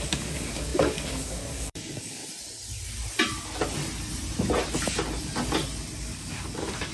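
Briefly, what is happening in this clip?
Handling noise of cables being taken from a plastic bag and plugged into a computer monitor's rear ports: scattered clicks, taps and rustles.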